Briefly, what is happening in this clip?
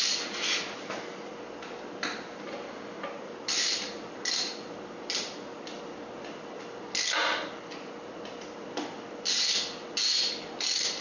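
Hand ratchet wrench clicking in about ten short, irregularly spaced bursts as bolts on a motorcycle's front forks are worked.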